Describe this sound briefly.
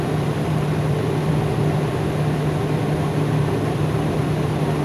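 Jet airliner's engines idling, heard inside the cabin as a steady hum with a constant low drone while the aircraft holds on the runway before take-off.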